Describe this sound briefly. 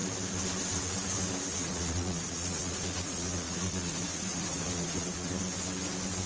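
Water pouring in a steady stream into a glass jar and splashing into a stainless steel sink, over a steady mechanical hum with several low tones.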